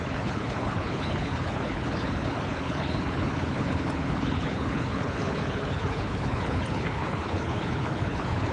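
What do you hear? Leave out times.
Steady rush of flowing river water.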